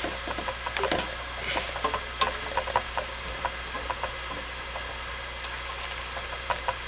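Light, irregular clicks and ticks as a high-velocity fan's metal blade is spun by hand and its hub worked back and forth on the motor shaft, to seat the set screw in the shaft groove.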